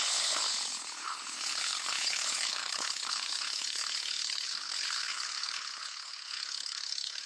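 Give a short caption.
Off-road dirt bike engines revving up and down as several bikes ride past one after another. Each pass swells and fades.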